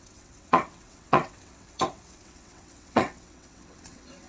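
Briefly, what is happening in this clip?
Metal tongs clacking against the grill and meat on a charcoal barbecue as the meat is turned: about a dozen sharp, irregular clacks over a faint steady sizzle.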